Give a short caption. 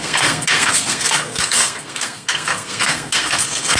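Wooden handloom clattering as it is worked by hand: a rapid, uneven run of knocks and clacks from the batten and shuttle.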